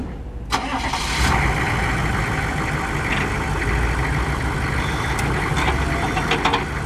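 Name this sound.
dump truck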